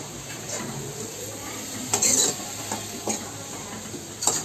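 Chopped green onions sizzling as they fry in a steel kadhai, stirred with a metal spoon that scrapes and clinks against the pan. The stirring is loudest about two seconds in.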